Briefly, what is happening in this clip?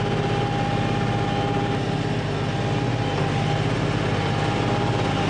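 Kioti compact tractor's diesel engine running steadily with a constant pitched hum while the tractor works dirt back into a fence-post hole.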